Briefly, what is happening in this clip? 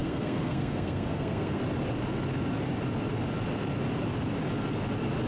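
Steady cabin noise inside a Boeing 787 Dreamliner in flight: an even rush of engine and airflow noise, unchanging throughout.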